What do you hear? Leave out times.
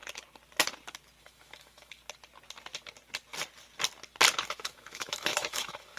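A snack pouch crinkling and crackling irregularly as it is pulled open by hand.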